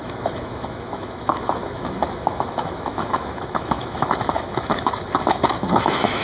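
Hoofbeats of a quarter horse mare walking on a dirt arena, a run of uneven soft knocks that grows louder and closer together as she passes close by.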